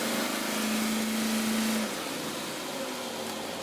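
Engine running on a Rochester Quadrajet marine four-barrel carburetor, held at raised revs with a steady hum and a loud airy intake rush. About two seconds in the steady note stops and the sound eases off as the throttle comes back.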